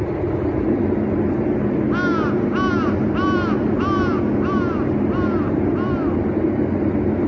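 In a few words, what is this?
crow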